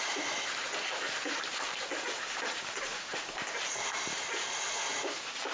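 Young golden retriever puppies nursing from their mother, a scatter of small squeaks, whimpers and clicks, with one sharper, louder sound near the end.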